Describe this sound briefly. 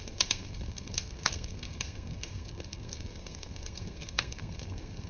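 Small wood campfire crackling, with sharp pops at irregular times.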